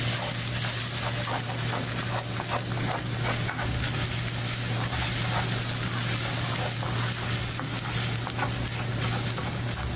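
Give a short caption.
Eggs sizzling as they are scrambled in a coated frying pan, with a wooden spatula stirring and scraping the pan bottom in many small clicks.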